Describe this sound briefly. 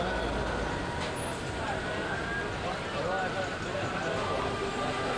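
Vehicle horns honking over steady street and traffic noise.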